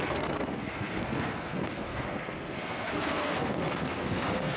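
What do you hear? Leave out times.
Ryanair Boeing 737-800's jet engines at takeoff power as it climbs out overhead: a loud, rough roar with a faint steady whine.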